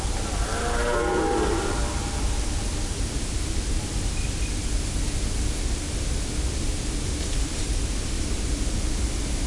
Opatje selo - Lokvica, 5291 Miren, Slovenia - Elk rut
Elk rutting. Lom Uši Pro, AB stereo array 50cm apart.
Slovenija, 4 September 2020, 15:31